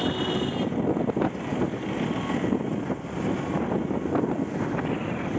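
Road and traffic noise from a moving vehicle, with wind buffeting the microphone. A brief high-pitched beep sounds about a third of half a second in.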